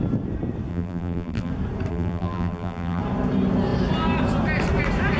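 Outdoor football match sound: voices of players and onlookers over a steady low rumble, with shouting strongest in the second half. There is one sharp knock a little under one and a half seconds in, and the sound drops out for a moment just before the end.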